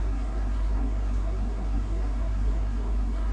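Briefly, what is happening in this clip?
Steady electrical mains hum with many overtones and a light hiss from the recording chain.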